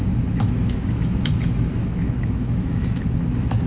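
A few scattered, irregular clicks from a computer keyboard over a low steady hum, as the next lecture slide is brought up.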